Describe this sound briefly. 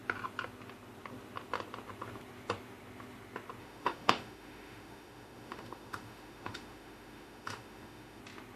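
Irregular small clicks and taps of a screwdriver and screws working on a trail camera's plastic case.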